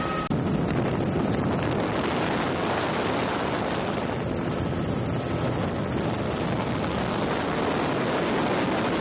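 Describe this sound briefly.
Helicopter engine and rotor noise, heard from on board, loud and steady with a constant whine over a rushing roar.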